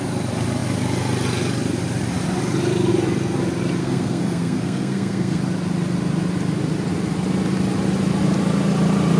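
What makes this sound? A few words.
vehicle engine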